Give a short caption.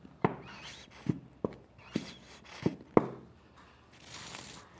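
Handling noise from a ridged white plastic container gripped and moved right up against the microphone: a string of irregular sharp knocks and clicks.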